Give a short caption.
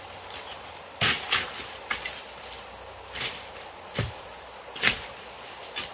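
A steady high-pitched insect drone.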